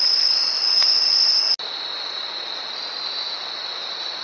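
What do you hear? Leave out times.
Night chorus of crickets and other insects.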